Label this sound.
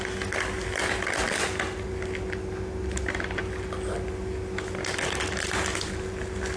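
plastic packet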